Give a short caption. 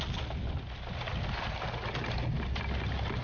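A chain-link fence drag weighted with wooden pallets scraping and rattling over dry pasture ground, breaking up dried manure piles, with a steady low rumble underneath from the towing.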